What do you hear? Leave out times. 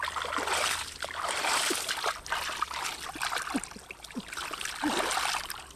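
Water splashing and sloshing in repeated irregular bursts, as someone moves through shallow floodwater.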